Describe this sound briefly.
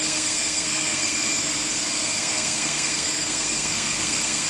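Steady hum and whine of CNC machine tools running in a machining shop, with several steady high tones over a constant noise.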